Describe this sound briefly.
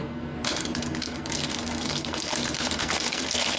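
White slime being kneaded and pressed by hand, giving a dense stream of small sticky clicks and crackling pops.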